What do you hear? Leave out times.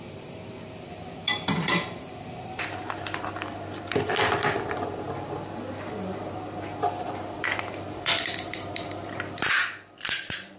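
Walnut shells cracking in a hand-held lever nutcracker.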